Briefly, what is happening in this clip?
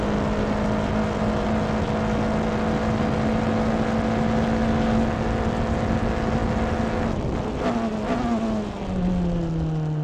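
Formula Renault 3.5 single-seater's V6 engine heard from the cockpit at racing speed.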